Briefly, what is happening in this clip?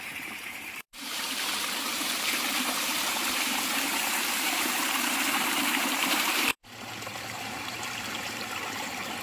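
Shallow stream of water running and trickling over boulders, a steady rush of water. The sound cuts between shots a few times.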